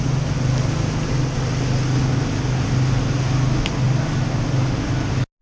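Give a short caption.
Twin outboard motors on a center-console boat running steadily underway.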